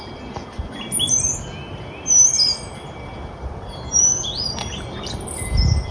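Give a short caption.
Several small birds chirping and calling together in a tree, with many short high chirps and brief whistles overlapping.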